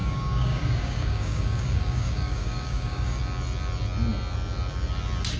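Electric hair clippers buzzing steadily as they trim the hair at the side of the head. Near the end there is a sharp click, after which the clippers' buzz stops.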